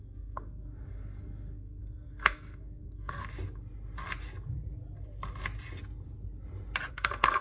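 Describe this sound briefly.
Small kitchen knife cutting fresh ginger into small pieces on a bamboo cutting board.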